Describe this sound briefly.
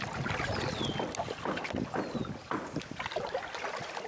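Kayak paddle strokes splashing and dripping water.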